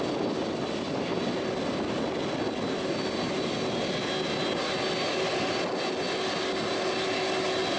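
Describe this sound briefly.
Boeing 767-400's twin jet engines at taxi power as the airliner rolls along the taxiway: a steady rumble with a high whine.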